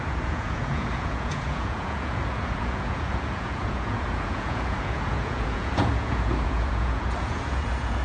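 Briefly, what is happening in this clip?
Heavy-duty ride-on electric pallet truck driving and carrying a 10-tonne load: a steady low motor hum over outdoor rumble.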